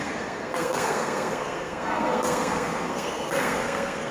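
Badminton rally: a racket strikes the shuttlecock with a sharp crack three times, roughly a second apart, over a background murmur of voices.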